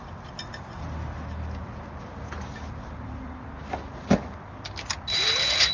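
Low steady hum with quiet hand-work sounds on the truck's driveline: a single knock about four seconds in, then a short scrape near the end.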